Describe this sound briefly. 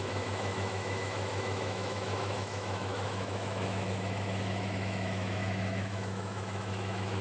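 Tractor's diesel engine running steadily while it drives a PTO-driven mower cutting tall, dense grass, a continuous low drone.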